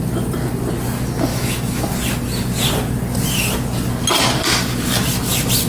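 A cloth rag rubbing over an aluminum tube as gloved hands wipe it down, soft and scratchy. About four seconds in there are two sharp knocks a moment apart, the loudest sounds, as the metal part is handled.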